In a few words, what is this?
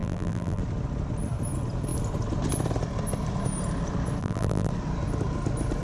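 motorcycle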